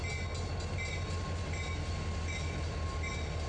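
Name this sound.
train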